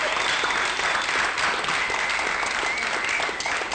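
Audience applauding loudly, many hands clapping at once.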